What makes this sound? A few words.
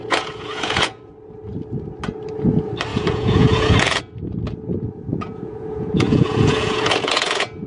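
impact wrench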